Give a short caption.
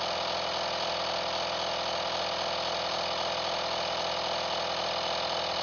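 Voroly portable car tyre inflator running steadily, its small compressor pumping air into a car tyre through the hose screwed onto the valve.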